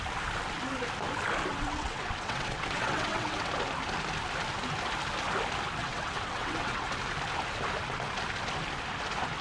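Swimming pool water lapping and trickling at the edges, a steady rushing noise.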